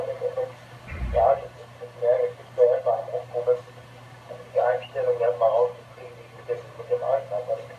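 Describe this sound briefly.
Speech only: a voice talking over a radio link, heard through a transceiver's loudspeaker, thin and narrow-band, with short pauses and a steady low hum underneath.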